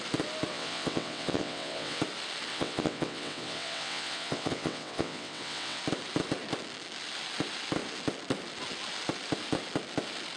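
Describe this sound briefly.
Fireworks display: a continuous, rapid barrage of sharp bangs and crackles over a steady hiss as shells and rising comets go off in quick succession.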